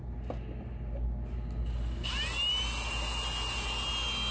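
A small high-speed power tool whines up to speed about two seconds in, runs at a steady high pitch, and cuts off sharply near the end.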